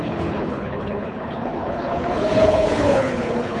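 Formula One cars passing on the circuit, their 1.6-litre turbocharged V6 engines sounding a pitch that falls as each car goes by. The loudest pass comes a little past halfway.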